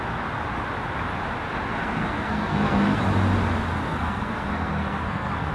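Steady wind noise, a rushing hiss, with a low hum swelling a couple of seconds in and fading again before the end.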